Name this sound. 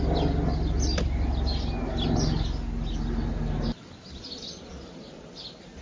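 birds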